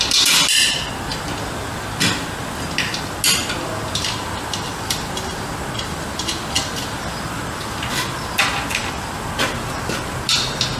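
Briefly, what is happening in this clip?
Irregular metallic clinks and taps of bolts, nuts and hardware being fitted by hand to the domed lid of a steel air-tank gasifier.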